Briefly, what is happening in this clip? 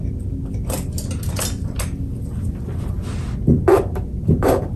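Palette knife laying thick oil paint onto a stretched canvas.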